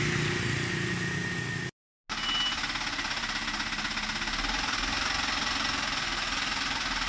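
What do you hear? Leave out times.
Truck engine running steadily with road noise.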